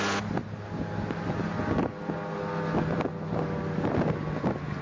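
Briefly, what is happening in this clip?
Evinrude 300 V6 two-stroke outboard running hard under way, a steady engine note over water rush and spray.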